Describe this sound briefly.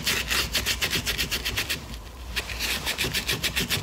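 A paintbrush's bristles scrubbing oil paint onto a linen canvas in rapid back-and-forth strokes.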